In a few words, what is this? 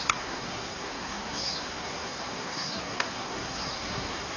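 bird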